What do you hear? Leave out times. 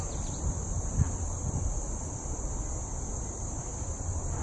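A steady high-pitched insect drone over a low rumble.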